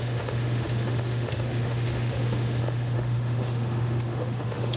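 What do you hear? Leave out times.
Breaded chicken deep-frying in 370 °F peanut oil in a carbon steel wok: a steady bubbling sizzle with scattered crackles. Under it runs a constant low hum.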